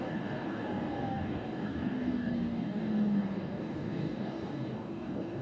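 Copenhagen Metro driverless train moving off from a station at low speed, heard from inside the front car: a steady rumble of wheels on rail with the electric drive's faint whine tones sliding in pitch.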